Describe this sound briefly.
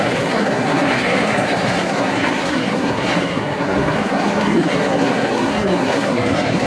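Diesel locomotive engine working hard under power (enthusiasts' "thrash"), heard loud and steady from the cab window as the train moves, with wheel and rail noise and a few sharp clicks.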